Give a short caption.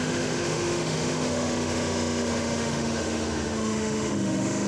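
Car burnout.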